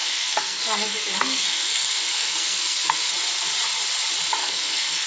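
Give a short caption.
Chopped onion, tomato and capsicum sizzling steadily in hot oil in a non-stick frying pan as they are sautéed and stirred with a wooden spatula, with occasional light clicks of the spatula against the pan.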